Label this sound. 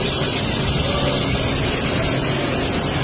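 rain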